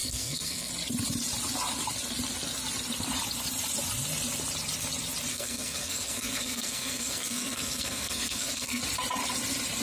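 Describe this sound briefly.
Onions, mustard seeds and curry leaves sizzling in hot oil in an aluminium pot, a steady hiss.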